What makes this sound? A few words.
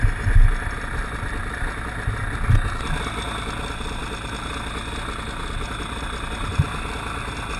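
snowmobile engine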